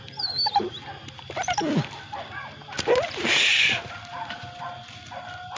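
Hunting dogs yelping and barking in short, scattered calls, with a brief rush of noise a little past three seconds in.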